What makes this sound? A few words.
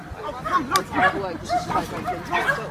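dog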